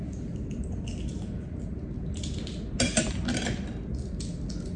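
Light clicks and crackles of balut eggshell being peeled by hand and picked at with a small metal pick, with a louder cluster of cracks about three seconds in, over a low steady hum.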